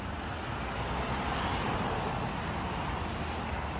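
Steady road traffic noise from passing cars, an even rumble with no distinct events.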